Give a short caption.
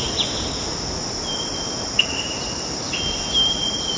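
Steady high-pitched insect chorus.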